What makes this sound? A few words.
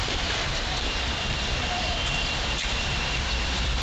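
outdoor ambience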